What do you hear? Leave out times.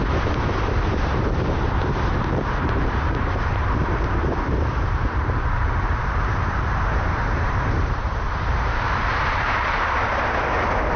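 Car driving on city streets: a steady low rumble of tyre and road noise with wind buffeting the microphone.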